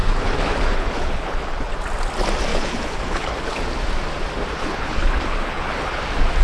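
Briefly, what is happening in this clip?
Sea waves washing against shore rocks, rising and falling in slow surges, with wind buffeting the microphone.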